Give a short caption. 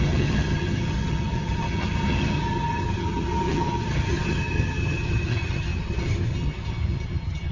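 CN freight train's cars rolling past: a steady low rumble of wheels on rail.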